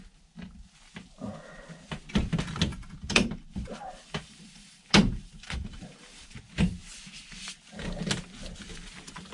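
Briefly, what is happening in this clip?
Sheet-metal air handler panel being worked into place over the evaporator coil.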